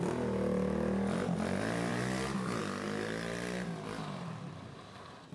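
125cc pit bike's single-cylinder four-stroke engine revving under way, its pitch rising and falling several times as the bike accelerates, then growing fainter over the last couple of seconds as it rides off.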